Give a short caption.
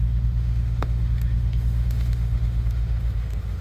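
Besan-battered chicken pakoras deep-frying in hot oil in a pan: a steady sizzle with scattered small crackles and pops, over a loud, steady low rumble.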